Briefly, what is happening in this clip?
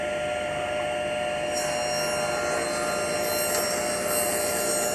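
A tablesaw is switched on and runs at speed with a steady whine.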